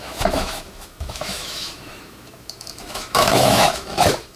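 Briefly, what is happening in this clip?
Cardboard shipping box being handled and cut open with a snap-off utility knife along its packing tape.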